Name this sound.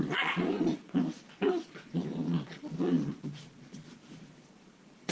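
puppy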